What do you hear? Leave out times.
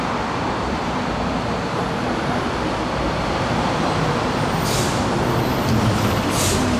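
Steady city road-traffic noise, the even rumble and hiss of passing vehicles.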